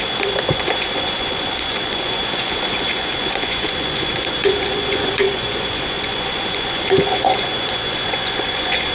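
Underwater sound picked up through a camera housing: a steady hiss with a faint high whine, scattered sharp clicks and crackles, the loudest about four, five and seven seconds in, and a short low hum about four seconds in.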